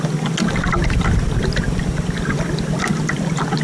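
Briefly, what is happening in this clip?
Small waves lapping and splashing against an outrigger canoe's hull and bamboo floats, with irregular small slaps and drips. A low rumble comes and goes several times, likely wind on the microphone.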